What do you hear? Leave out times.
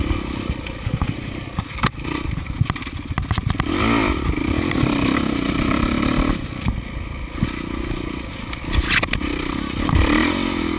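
Off-road motorcycle engine running hard on a race trail, its pitch rising and falling over and over as the rider throttles and shifts. Rattling and clattering from the bike come through over the engine.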